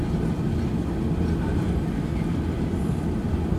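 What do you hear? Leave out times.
Manifest freight train cars rolling past a grade crossing: a steady noise of steel wheels on rail that does not let up.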